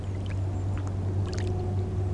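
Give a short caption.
Lake water lapping and splashing in small, irregular splashes, over a steady low hum.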